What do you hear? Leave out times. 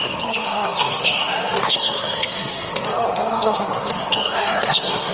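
Tennis rallies: sharp pops of racquet strikes and ball bounces at irregular intervals.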